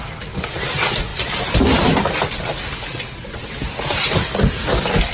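A large cardboard mattress box being pushed and handled on carpet: a heavy thump about one and a half seconds in, then several lighter knocks near the end.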